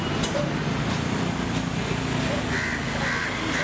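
Steady street traffic noise with passing vehicles. From a little before three seconds in, a run of short, evenly spaced calls repeats about twice a second.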